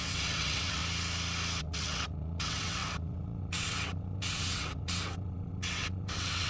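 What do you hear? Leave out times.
Airbrush spraying in many short bursts.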